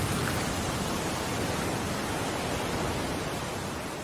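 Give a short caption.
A wash of steady hiss-like noise.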